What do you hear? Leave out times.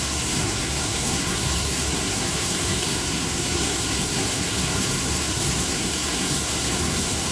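Strips of meat frying in hot oil in a nonstick pan, a steady sizzle, with a steady low hum underneath.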